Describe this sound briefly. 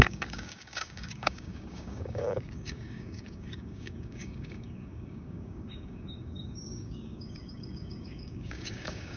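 Handling noise from a handheld camera outdoors.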